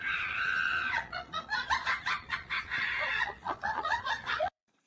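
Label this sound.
voice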